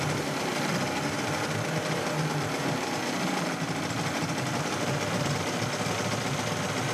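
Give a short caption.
Suzuki DT-25 twin-cylinder two-stroke outboard running steadily.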